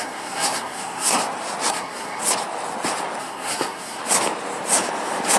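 A person's footsteps on an asphalt pavement at a steady walking pace, about ten even steps over a few seconds, over a steady background hiss.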